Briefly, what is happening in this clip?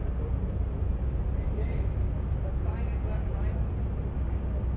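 Outdoor background noise: a steady low rumble with indistinct voices.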